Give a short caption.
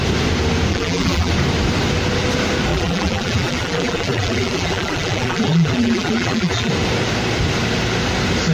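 Steady engine and road noise inside a 2007 New Flyer D40LFR diesel city bus under way.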